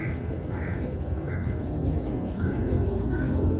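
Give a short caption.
Cream-coloured giant squirrel calling.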